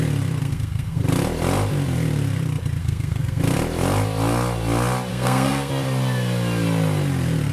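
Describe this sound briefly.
Honda ADV 150's single-cylinder engine running through a Yoshimura exhaust with a dB killer insert fitted. It idles, is blipped several times.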